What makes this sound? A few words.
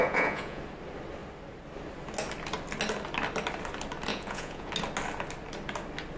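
pouring and stirring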